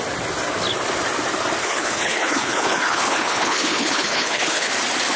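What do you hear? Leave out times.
Water pouring over a small stacked-boulder garden waterfall.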